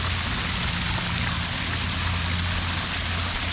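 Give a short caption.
Fountain jets spraying and splashing into a basin, a steady rush of falling water, with a steady low hum underneath.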